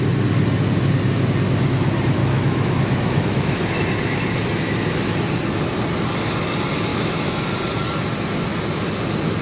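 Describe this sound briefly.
Diesel engine of a railway locomotive running steadily at full notch, a loud deep drone with hiss above it.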